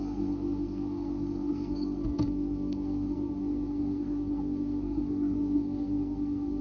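A steady, unchanging low hum with a single sharp tap about two seconds in.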